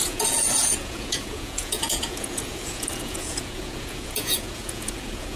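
Metal fork stirring and twirling saucy noodles on a plate: a short wet rustle, then scattered clinks and scrapes of the fork against the plate, the sharpest about one and a half seconds in.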